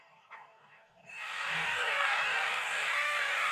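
A steady, loud hiss that starts suddenly about one and a half seconds in and holds on evenly.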